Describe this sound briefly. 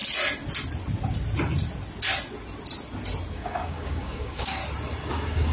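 Irregular sharp clicks and clacks of a Ricoh copier's fuser cleaning web unit being handled: its web roller and plastic end fittings knocking against the sheet-metal frame, about nine in all, over a low steady hum.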